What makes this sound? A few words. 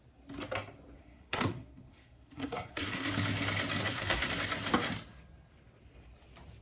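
sewing machine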